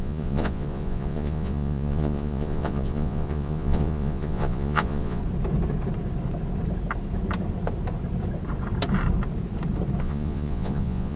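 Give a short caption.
Running noise of a 583-series electric sleeper train heard from inside the car, close above a motored bogie: a steady low rumble of wheels on rail, with scattered sharp clicks and knocks.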